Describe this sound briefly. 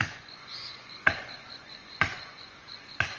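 Hatchet blows chopping into a pine trunk.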